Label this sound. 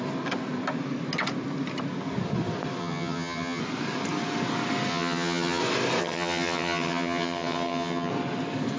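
vehicle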